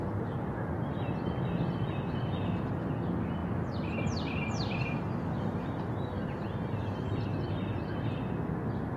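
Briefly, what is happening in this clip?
Songbirds singing over a steady low outdoor background rumble.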